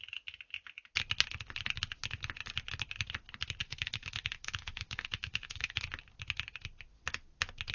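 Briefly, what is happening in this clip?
Continuous fast typing on a Geon Frog Mini keyboard with Kailh Pixel L box switches, an aluminium plate and Poron foam: a dense clatter of keystrokes.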